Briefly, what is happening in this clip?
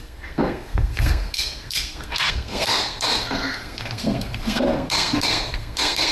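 A ratchet wrench clicking and metal tools clinking on the connecting-rod cap bolts of a John Deere B two-cylinder engine, in irregular sharp clicks and short scraping bursts.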